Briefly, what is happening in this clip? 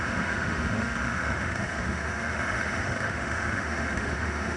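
OS 61 SF two-stroke glow engine on an RC plane running steadily at idle on the ground, picked up close from the onboard camera.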